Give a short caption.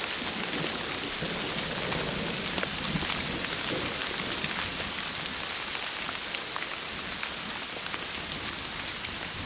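Steady rain hissing down.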